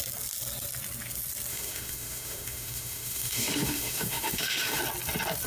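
Quesadilla frying in butter in a hot skillet, a faint steady sizzle, with soft pattering as diced tomato, onion and cilantro are dropped onto the tortilla by hand. The pattering gets busier a little past halfway.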